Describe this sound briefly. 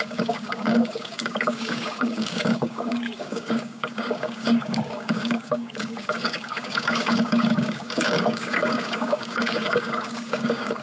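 Water splashing and sloshing around a kayak as it is paddled through choppy water, with frequent small, irregular splashes.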